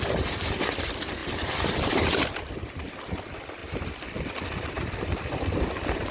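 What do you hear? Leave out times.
Mountain bike riding down a dirt trail: tyres rolling over dirt and dry leaves, with the bike rattling and wind rushing over the handlebar microphone.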